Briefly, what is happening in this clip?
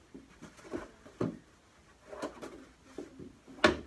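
Plastic mini hockey sticks and ball knocking during a knee hockey game: scattered sharp clacks.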